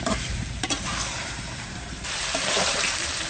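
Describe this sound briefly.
Duck meat and potatoes sizzling in oil in a metal kadai as a metal spatula stirs them.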